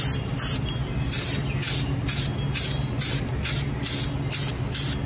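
Aerosol spray-paint can hissing in short, evenly repeated bursts, about two a second, as a base coat is sprayed on.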